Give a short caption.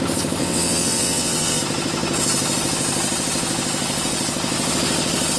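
Engine-driven, locally built circular saw ripping a small mahogany log: the engine runs steadily throughout, and the blade's high cutting sound rises and falls away several times as each pass goes through the wood.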